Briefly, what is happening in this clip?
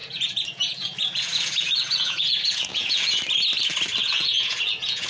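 Chicks and ducklings peeping without pause: a dense stream of high, rapid chirps.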